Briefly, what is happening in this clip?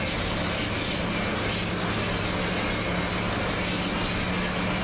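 Steady engine drone and road noise heard inside a coach bus cruising on a highway.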